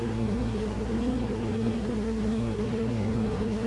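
A steady hum holding two unchanging pitches, one about an octave above the other.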